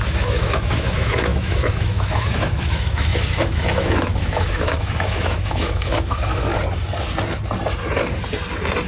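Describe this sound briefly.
Cattle chewing and tearing fresh green grass: steady rasping and crunching with many small crackles.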